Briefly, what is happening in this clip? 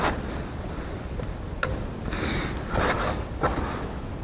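Close handling noise: a series of short rubbing and scraping sounds.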